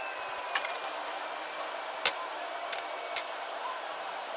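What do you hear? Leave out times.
Industrial single-needle lockstitch sewing machine top-stitching a knit neckband: the motor hums steadily under three or four short runs of stitching.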